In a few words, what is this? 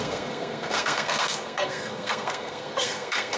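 knocks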